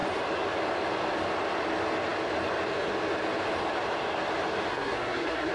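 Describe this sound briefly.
Steady running noise inside a moving passenger train carriage: wheels on rails and the car body rumbling evenly, with a steady hum underneath.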